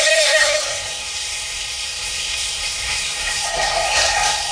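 Steam locomotive whistle of Bulleid Battle of Britain class 34081 blown twice: a loud blast of about a second at the start, then a shorter blast in a different pitch about three and a half seconds in, over a steady hiss of steam and a low rumble.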